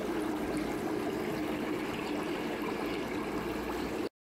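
Water running and trickling steadily through a koi pond's vortex and media filter tanks, cutting off suddenly near the end.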